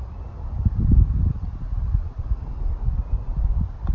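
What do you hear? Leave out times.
Wind buffeting the microphone outdoors.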